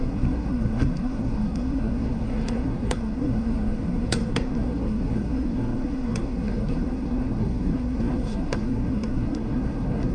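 A steady low hum runs throughout. Over it come a few sharp small clicks and taps, spaced seconds apart, from plastic connectors and laptop parts being handled and unplugged on the motherboard.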